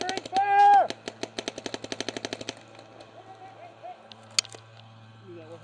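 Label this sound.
paintball gun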